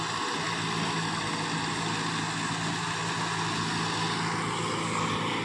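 Kubota tractor's diesel engine running at a steady, unchanging pitch with a low even hum as it pulls through a flooded paddy field under load. It runs quietly, which the owner calls almost soundless.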